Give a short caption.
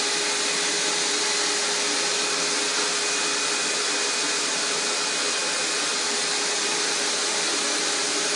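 Vacuum cleaner running steadily: an even rushing noise at a constant level, with a steady hum and a faint high whine in it.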